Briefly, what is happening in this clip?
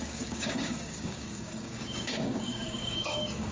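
Metal ladle scraping and clanking against a wok as rice is stir-fried over a gas burner, over a steady sizzling hiss. Several sharp clanks.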